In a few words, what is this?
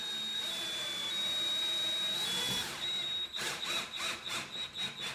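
cordless drill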